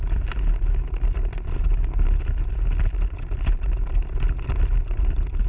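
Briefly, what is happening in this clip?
Ride noise of an AC Mayan off-road mobility scooter on a rough gravel track, picked up by a camera on the scooter: a steady low rumble with frequent clicks and rattles from the bumps.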